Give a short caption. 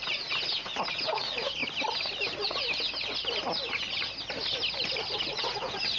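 A flock of chickens clucking as they peck at feed in a trough.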